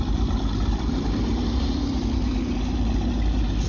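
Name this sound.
boat engine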